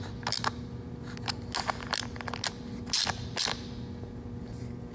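Sharp metal clicks and clinks from a chrome socket being handled on bolt heads on an aluminum plate. There are about half a dozen in the first four seconds, and then they stop.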